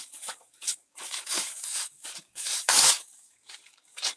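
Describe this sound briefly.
Plastic bubble wrap rustling and crinkling in irregular handfuls as a small cardboard box is pulled out of its bubble-wrap bag.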